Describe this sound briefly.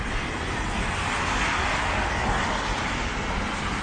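A vehicle passing amid steady city street noise.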